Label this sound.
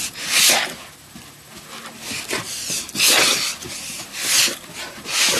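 dog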